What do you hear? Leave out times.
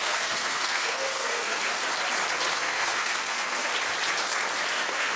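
An audience breaks into applause all at once and keeps clapping steadily.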